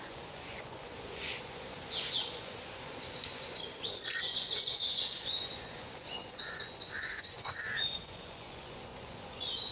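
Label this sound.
bird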